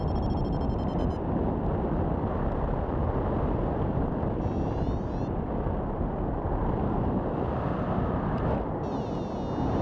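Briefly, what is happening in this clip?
Loud steady rush of air over the microphone of a camera on a paraglider in flight.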